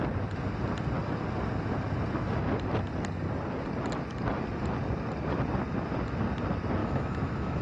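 Wind rushing over the microphone of a motorcycle riding at speed, with the bike's engine and road noise running steadily beneath it.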